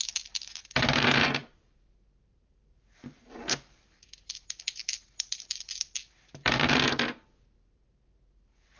Rolling Single and Dual 20-Sided Dice
Rolling a single twenty-sided plastic die on a wooden desk, followed by two dice being shaken and rolled together on the same desk. Recorded with a Zoom h6.
20-sided, Dice, Polyhedral, d20, die, roll, rolling